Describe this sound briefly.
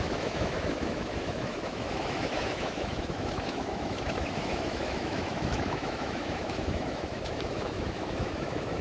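Ocean surf washing steadily over a shallow reef flat.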